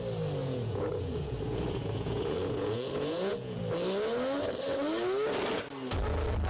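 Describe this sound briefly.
Mazda RX-7's rotary engine revved in repeated blips, its pitch rising and falling with each one.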